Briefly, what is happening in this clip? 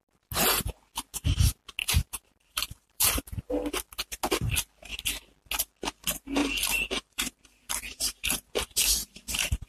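Close-miked chewing and mouth sounds of a person eating rice with fried onion pakora by hand: an irregular run of wet smacks and small crunches.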